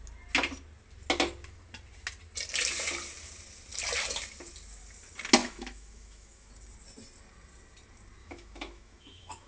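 Water poured in short splashes into tomato masala in a pressure cooker, twice, among sharp clinks of steel vessels and a ladle against the pot; the loudest clink comes a little after halfway.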